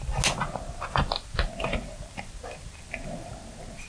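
Ratcheted plastic joint of a Super7 Man-E-Faces action figure being bent: one sharp click about half a second in, then a few faint clicks.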